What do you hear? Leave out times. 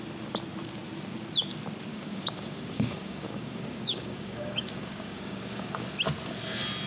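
Baby chicks peeping faintly.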